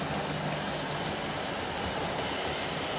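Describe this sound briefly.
Hornby OO gauge model trains running on their track.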